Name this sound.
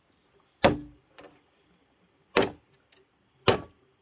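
hand tool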